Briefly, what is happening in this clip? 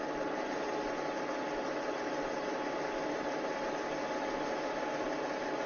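Milling machine running steadily at about 400 RPM, its spindle turning an offset boring head while the boring bar takes a 0.050-inch cut in hard aluminum alloy: an even mechanical hum with a steady whine. The head is well balanced, and the machine runs without shaking.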